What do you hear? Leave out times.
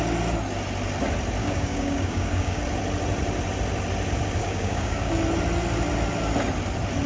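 Diesel engine of a four-wheel-drive forklift idling.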